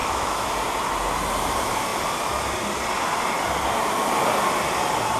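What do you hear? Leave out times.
The fan flywheels of several air-resistance indoor rowing machines spinning under hard, continuous rowing, an even rushing noise.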